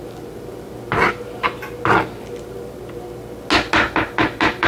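Metal fork working through sticky dough in a pan: a few scrapes, then a quick run of about seven knocks near the end, the fork striking the pan.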